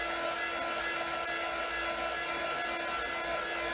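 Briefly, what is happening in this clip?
Handheld heat gun running steadily, its fan blowing hot air over fresh epoxy to pop bubbles: an even rushing blow with a constant motor hum.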